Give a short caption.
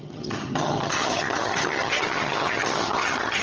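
Audience applauding.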